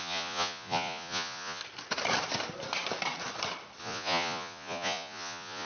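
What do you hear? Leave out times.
Dehusked coconuts knocking against one another as they are picked up, tossed and dropped onto heaps, an irregular run of quick knocks and clacks.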